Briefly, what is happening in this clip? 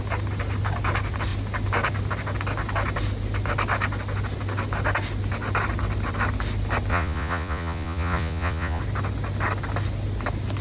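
Pen writing Chinese characters on a sheet of paper, close up: short scratchy strokes and small taps in quick irregular runs, with brief pauses between them. A faint steady low hum lies underneath.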